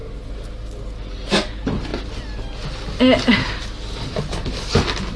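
A cardboard shipping box being handled: a few short knocks and rustles as it is moved. A brief hesitant 'eh' is spoken about halfway through.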